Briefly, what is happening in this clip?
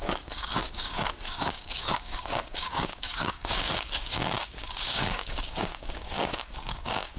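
Freezer frost being bitten and chewed.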